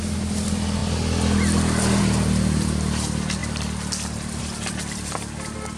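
Low, steady engine hum of a motor vehicle, swelling about one and a half seconds in and then easing off, with a few light crackles of dry leaves underfoot near the end.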